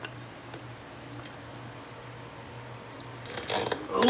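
Steel open-end wrenches working the nuts on a double-nutted hub stud: faint small clinks over a steady low hum, then a short burst of metal scraping and rattling near the end.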